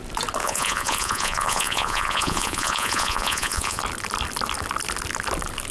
Pouring a cup of coffee
pour, Kaffe, drinks, liquid, water, cup, fill, coffee, tea, beverage, drink, Hot, glass, pouring, kitchen